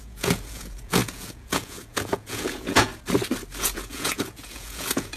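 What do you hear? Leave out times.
Hands pressing and squeezing slime, making sharp pops and clicks as trapped air bursts.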